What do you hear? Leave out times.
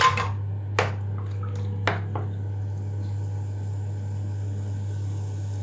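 Hard plastic parts of a Geberit concealed-cistern ball cock (fill valve) clicking and knocking against each other and the ceramic basin as they are handled, in scattered bunches of short clicks. Under them runs a steady low hum.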